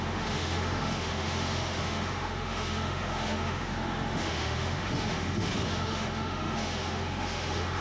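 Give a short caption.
Compact tractor engine running steadily under way as the tractor drives along a rough trail.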